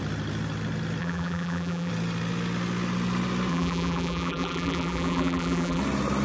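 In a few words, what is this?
tractor engine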